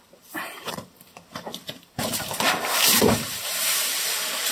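Cardboard boxes being handled on a tabletop: scattered rustles as one box is lifted away, then a large cardboard box is set down with a thump about three seconds in and shuffled and scraped into place.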